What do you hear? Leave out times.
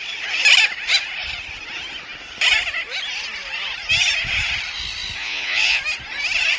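Seabird colony: many birds calling at once in a dense, continuous chatter, with an uneven low rumble underneath.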